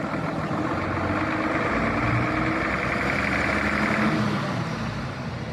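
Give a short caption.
Vintage half-cab single-deck bus engine running as the bus pulls toward and past at close range.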